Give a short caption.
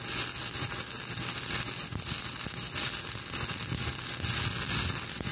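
Stick welding arc crackling and sizzling steadily as the electrode burns.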